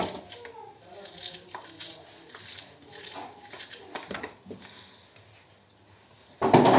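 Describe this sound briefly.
Small kitchen knife scraping and nicking garlic cloves held in the hand.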